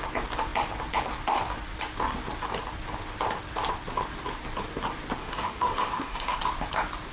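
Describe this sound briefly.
Quick, irregular clicking and tapping as cinnamon is stirred into silicone in a disposable container, the mixing tool knocking against the container.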